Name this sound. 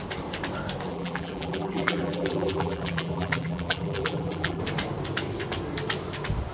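footsteps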